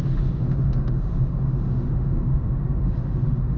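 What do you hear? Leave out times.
Cabin sound of a 2022 Kia Cerato being driven: a steady low rumble of engine and tyres on the road.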